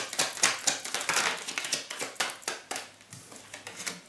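A deck of tarot cards shuffled by hand: a quick run of papery card flicks for about three seconds, then a few scattered taps as cards are drawn and laid on the table.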